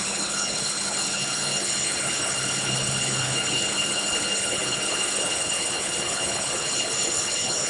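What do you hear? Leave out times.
Logik front-loading washing machine starting its final spin.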